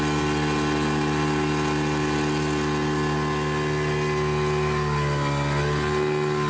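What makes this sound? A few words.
outboard motor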